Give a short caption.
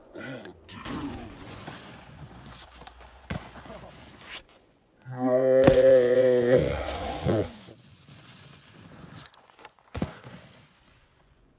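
Wordless yells from people.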